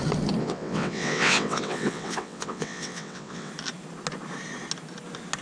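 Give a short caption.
Farrier's plier-type tool clicking and scraping against a mule's steel horseshoe and hoof wall as the shoe's nails are worked.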